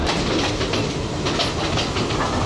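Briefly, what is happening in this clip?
Passenger train running along the track, heard from an open carriage window.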